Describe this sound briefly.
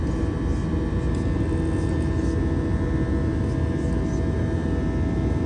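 Airliner engine noise heard inside the passenger cabin: a loud, steady drone with a few steady tones over it.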